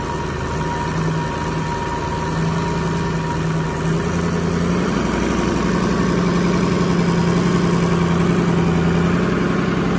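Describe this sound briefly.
2006 International VT365 6.0-litre V8 turbo-diesel engine idling steadily.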